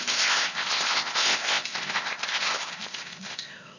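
Plastic packaging crinkling and rustling as clothing is pulled from a tightly vacuum-sealed bag, loudest in the first half and fading toward the end.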